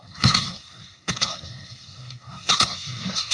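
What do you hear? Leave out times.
Bundles of rice stalks struck by hand against a wooden threshing frame to knock the grain off.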